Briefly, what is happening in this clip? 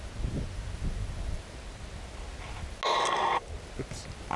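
Low wind rumble on the microphone.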